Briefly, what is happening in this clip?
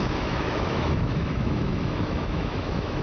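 Concrete pump and truck mixer running steadily, with a few brief hissing bursts.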